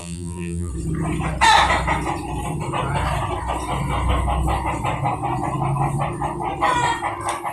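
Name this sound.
massage gun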